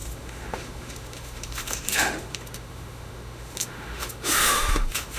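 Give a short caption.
Small metal clicks and short rattles of a pin-tumbler lock cylinder being taken apart by hand, a follower pushed through as the plug is drawn out.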